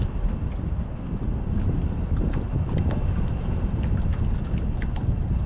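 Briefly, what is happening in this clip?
Wind buffeting the microphone of a GoPro mounted on a fishing rod, a steady low rumble throughout. Under it are faint scattered ticks and a faint steady whine from the spinning reel as the lure is cranked in.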